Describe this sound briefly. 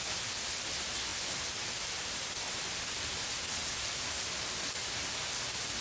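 Heavy, continuous rain of a tropical storm falling on a swimming pool and its concrete deck: a steady, even hiss with a few sharper drop ticks.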